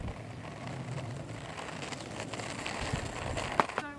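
Plastic penny board wheels rolling over rough asphalt, a continuous gritty rumble that grows a little louder, with a single sharp clack near the end.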